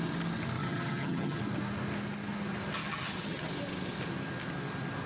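A steady low mechanical hum, like a motor running, over outdoor background noise, with a short high chirp about two seconds in.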